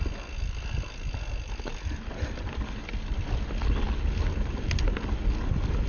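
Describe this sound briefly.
A mountain bike ridden fast over a dirt forest trail, heard from a camera on the rider: a low rumble of wind buffeting and tyres on dirt, with scattered knocks and rattles as the bike goes over bumps.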